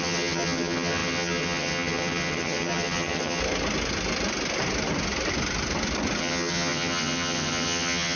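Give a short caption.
Diesel dump truck engines running steadily: a Mitsubishi Fuso Canter, and an Isuzu Elf with its bed raised to tip.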